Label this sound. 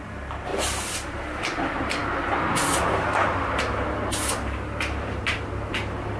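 spray can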